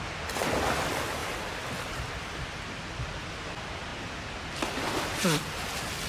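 Indoor swimming pool hall ambience: a steady wash of water noise. The water noise swells about a second in. Near the end come a click and a louder splash with a short sound sliding down in pitch.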